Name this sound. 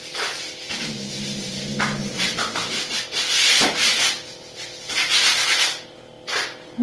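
hand rubbing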